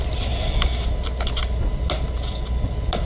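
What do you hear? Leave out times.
A small cardboard box being handled and opened by hand.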